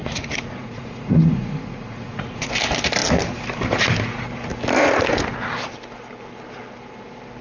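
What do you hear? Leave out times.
Scattered rustling and light knocks of a fibreglass fireproof bag being handled against a wooden cabinet.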